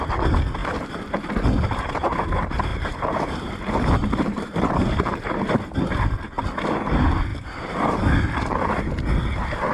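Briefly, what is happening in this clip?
Scott Ransom full-suspension mountain bike descending a rocky, loose trail: tyres crunching and scraping over rock and gravel, with constant knocks and rattles from the bike as it jolts over the rocks, and wind buffeting the microphone.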